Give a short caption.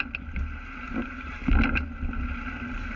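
Wind buffeting and low rumble on an action camera mounted on a cyclocross bike riding over rough grass, with frequent sharp knocks and rattles as the bike bounces over bumps.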